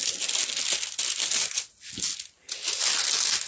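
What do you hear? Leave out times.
Clear plastic protective film on a diamond painting canvas crinkling and rustling as it is laid back and smoothed down by hand onto the sticky canvas, in irregular bursts.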